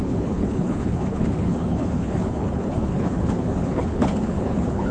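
Narrow-gauge (600 mm) train running, heard from an open carriage: a steady rumble of wheels on the rails, with a few faint clicks.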